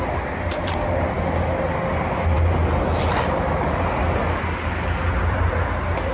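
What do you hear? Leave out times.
Crickets chirping steadily in a continuous high trill, over a low steady rumble, with a few faint clicks.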